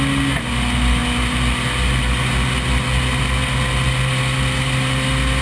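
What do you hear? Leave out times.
Renault Clio R3 rally car's 2.0-litre four-cylinder engine at full effort on a special stage: the revs climb and drop sharply with each gear change, several times over.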